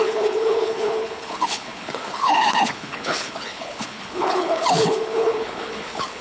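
Dog whining and yapping in play: a drawn-out whine at the start, a short sharp yap about two and a half seconds in, and another whine about four and a half seconds in.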